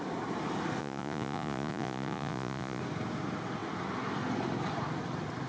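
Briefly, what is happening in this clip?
Steady low rumble of outdoor background noise, swelling and easing a few times.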